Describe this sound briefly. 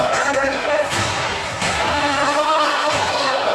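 Basketball game in a gym with a wooden floor: the ball bouncing repeatedly on the boards, with players' voices calling out throughout.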